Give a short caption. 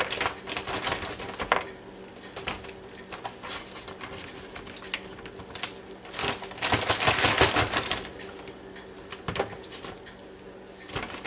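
Plastic bag crinkling and rustling as slices of zucchini and yellow squash are dropped in by hand with breading mix, in many short crackles.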